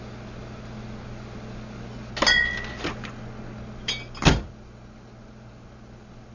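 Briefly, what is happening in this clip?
Steady low hum of a SMEG refrigerator, with scattered clicks and knocks as its door is handled.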